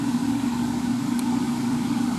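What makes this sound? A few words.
motor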